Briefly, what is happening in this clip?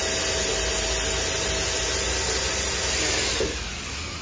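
Corded electric hand drill running and boring a hole into a polygranite wall sheet, with a steady motor tone.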